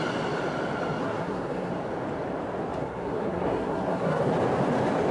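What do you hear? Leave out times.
Ocean surf breaking and washing in.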